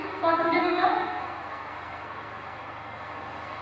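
A woman speaking for about the first second and a half, then only a steady background hiss.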